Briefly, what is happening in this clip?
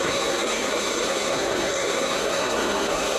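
Hot air rework station blowing a steady, loud rush of air onto a MOSFET on a laptop motherboard to melt its solder and lift it off.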